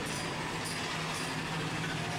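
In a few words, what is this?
background noise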